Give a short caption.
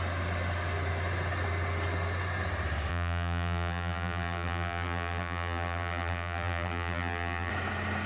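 Mitsubishi BD2F bulldozer's diesel engine running steadily, its low drone shifting slightly in pitch a few times.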